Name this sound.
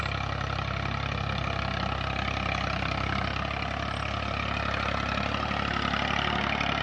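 tractor engine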